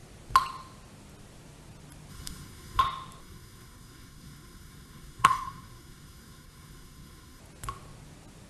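A sharp ping with a short ring, repeating evenly about every two and a half seconds, four times, over a faint low steady hum.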